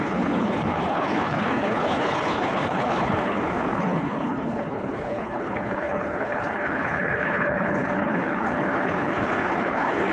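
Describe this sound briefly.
Distant McDonnell Douglas MD-88 jet engines, rear-mounted Pratt & Whitney JT8D turbofans, running at takeoff power as a steady rushing noise with a faint whine.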